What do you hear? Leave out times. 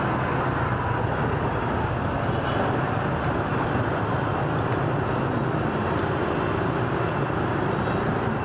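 Riding a motorbike through heavy street traffic.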